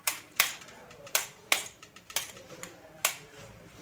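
Hand rubbing moistened urad flour through a round sieve over a steel plate, giving about seven sharp, irregular clicks.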